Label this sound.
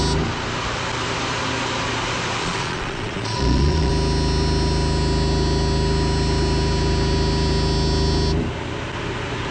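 electrofishing boat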